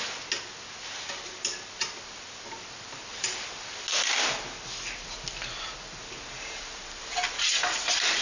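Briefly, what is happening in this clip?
Metal tools and parts clinking and knocking while a diesel unit pump is taken apart in a bench clamping fixture: scattered sharp clicks and clanks at irregular intervals.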